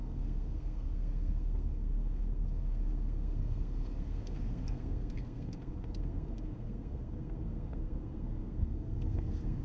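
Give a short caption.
Steady low rumble of a Honda car's engine and tyres heard from inside the cabin while driving, with a few faint light clicks in the later part.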